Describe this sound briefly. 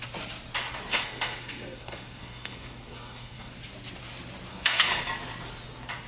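Metal clanks and rattles of a loaded barbell in a steel power rack as a bench press is set up.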